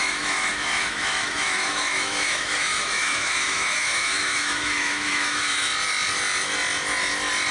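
Bench buffing machine running, its cloth buffing wheel rubbing against a car headlight lens as it is polished; a steady whir with a rubbing swish that swells and dips about twice a second as the lens is worked against the wheel.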